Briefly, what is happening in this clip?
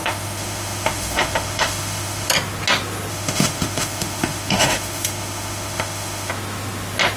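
Scattered small clicks and taps from hands working yarn, scissors snipping the yarn and tools handled on a wooden tabletop.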